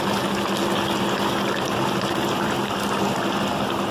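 Egg curry gravy simmering faintly in a steel kadai, a steady low bubbling and sizzle with scattered small pops.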